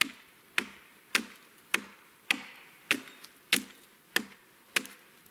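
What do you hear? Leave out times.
Axe chopping into a dry dead log, cutting chips for kindling.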